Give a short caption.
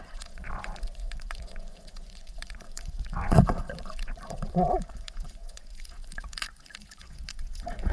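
Seawater sloshing and gurgling around a diver, with scattered knocks and a few louder thumps.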